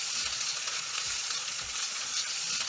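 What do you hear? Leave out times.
Diced red onion and garlic sizzling in hot oil in a non-stick frying pan, with a steady hiss, while a silicone spatula stirs them and knocks softly against the pan.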